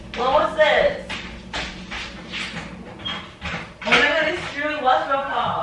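A voice heard from another room, its words unclear, in two stretches about half a second in and in the second half, with a few light knocks in between.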